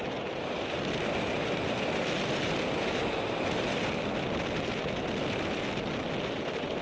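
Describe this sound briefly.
Wind rushing over the microphone on a fast downhill run along an asphalt road, mixed with rolling noise.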